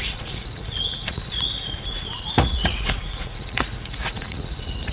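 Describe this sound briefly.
Forest ambience: insects droning steadily at a high pitch, with short bird chirps scattered throughout.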